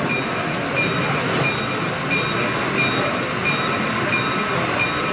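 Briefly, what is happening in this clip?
Model trains running on an exhibition layout, heard as steady hall noise.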